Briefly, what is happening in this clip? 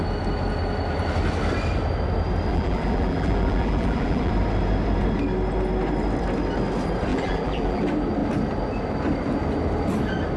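EMD GP30 diesel locomotives with 16-cylinder 567 engines rumbling as they approach at low speed on a curve and pass close by, getting louder as they near. A steady high squeal runs over the engine sound, typical of wheel flanges on a curve.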